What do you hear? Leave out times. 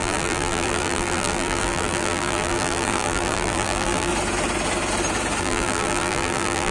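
Diesel tractor engine running steadily at idle.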